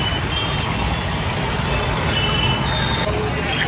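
Street traffic running steadily with a low rumble, with a few short high-pitched beeps near the start and again around the middle, and voices in the background.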